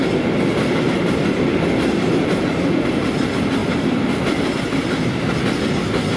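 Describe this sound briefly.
Freight train hauled by a Class 66 diesel locomotive passing over a level crossing.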